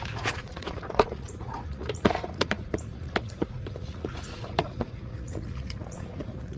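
Scattered sharp clicks and knocks of people moving about and handling gear on a fishing boat's deck, over a low steady rumble.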